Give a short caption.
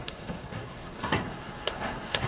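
Batter frying on a hot cast-iron chrysanthemum-bread (gukhwa-ppang) mold, a steady sizzle broken by frequent, irregular sharp clicks as a skewer scrapes and pokes the batter around the mold.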